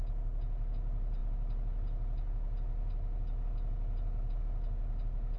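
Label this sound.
truck engine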